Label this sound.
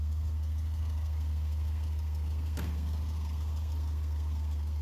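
car engine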